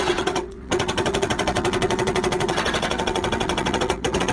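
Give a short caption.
Hammer SB 400 hydraulic breaker hammering its chisel into rock. The rapid blows come in long runs, broken by several short pauses where the hammering stops and restarts.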